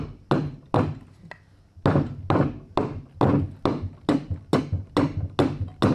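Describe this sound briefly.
Hatchet chopping into a block of cypress wood, roughing it out.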